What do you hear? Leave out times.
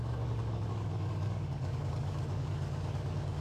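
Dirt late model race car's V8 engine running at a mostly steady speed, heard from inside the car.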